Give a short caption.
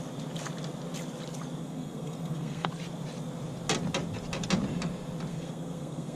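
Electric trolling motor humming steadily.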